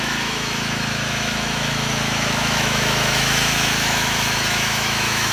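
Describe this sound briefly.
Toro zero-turn riding mower engine running.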